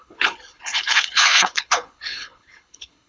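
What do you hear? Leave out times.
Close-miked eating: wet chewing and mouth sounds in several bursts with small clicks.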